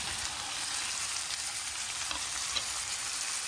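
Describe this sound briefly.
Chopped onions sizzling in oil in a frying pan, a steady hiss. After an abrupt cut the hiss drops and a spoon clinks a few times against a plate as cooked fish is flaked.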